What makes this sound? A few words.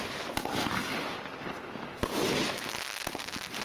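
fireworks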